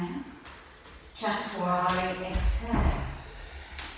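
A woman's voice calls out two long, drawn-out words. Near the end of the second, about three seconds in, there is a dull low thud as a body lands on a yoga mat.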